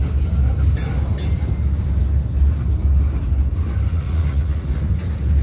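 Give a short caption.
Loaded ballast hopper cars of a rock train rolling past: a steady low rumble of steel wheels on rail.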